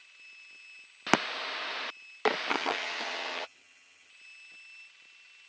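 Two short bursts of hiss over the aircraft headset intercom, each about a second long, switching on and off abruptly as a microphone opens on breath or wind noise; the first starts with a sharp click. Under them is a faint steady electrical whine.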